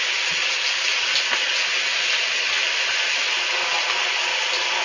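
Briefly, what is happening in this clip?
Steady rain falling, an even hiss, with a few faint clicks of a DVD booklet being handled.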